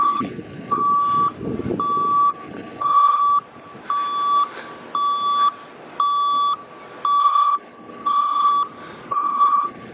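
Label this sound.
reversing alarm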